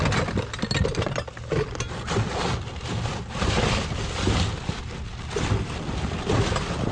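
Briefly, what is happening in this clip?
Hands rummaging through trash in a dumpster: plastic bags, cardboard boxes and crinkled paper packing rustling and crackling, with knocks and clatters of items being moved.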